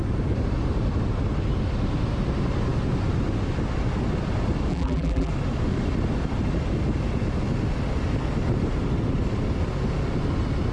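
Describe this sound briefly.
Heavy wind rush over the microphone on a moving motorcycle, with the Kawasaki Z650's parallel-twin engine running underneath at a steady cruise.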